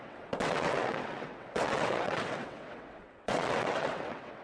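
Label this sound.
fireworks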